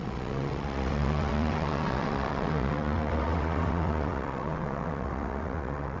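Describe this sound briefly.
A car driving past.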